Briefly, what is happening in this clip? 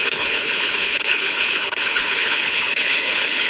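Mixed freight train rolling past, a steady noise of wheels on rail, heard through a trackside rail camera's microphone.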